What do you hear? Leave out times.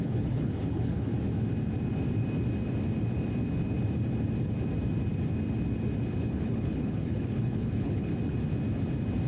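Cabin noise inside an Embraer E170 airliner on descent: a steady rumble of airflow and its twin turbofan engines, with a thin, steady high whine over it.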